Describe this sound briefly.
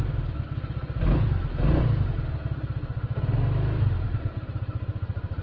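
2021 Honda ADV 150 scooter's single-cylinder four-stroke engine idling with a steady pulse.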